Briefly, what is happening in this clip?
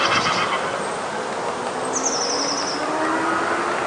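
Songbirds singing and calling in the background.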